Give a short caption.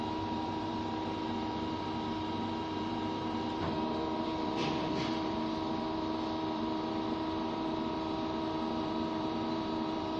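Takisawa TC-4 CNC lathe powered up, giving a steady machine hum and whine made of several fixed tones.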